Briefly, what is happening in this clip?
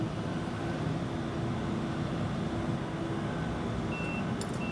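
Case CX75C SR mini excavator's diesel engine running steadily while it digs and swings.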